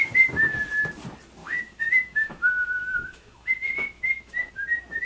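A person whistling a tune: runs of short notes broken by two longer, lower held notes, with a few faint knocks as he moves.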